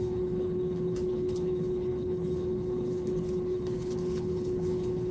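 Airbus A320 cabin noise while taxiing: jet engines and cabin air making a steady rumble with a constant whine over it. Just before the end the sound drops a little and a higher tone joins.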